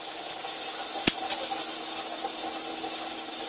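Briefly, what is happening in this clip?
Steady machinery noise: a constant hum with several fixed tones under a rushing hiss.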